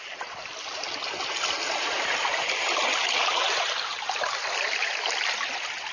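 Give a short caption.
Ocean surf washing against the shore, swelling and easing in waves.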